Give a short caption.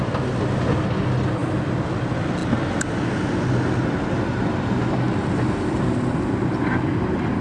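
Construction-site machinery din: diesel plant running steadily.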